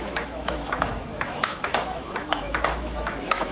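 Table tennis ball in a fast rally, struck by bats and bouncing off the table and a Returnboard rebound board: a quick, irregular string of sharp clicks, several a second.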